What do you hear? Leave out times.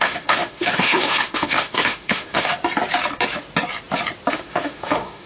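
Runny sponge batter being scraped and poured out of a plastic mixing bowl into a silicone baking mould.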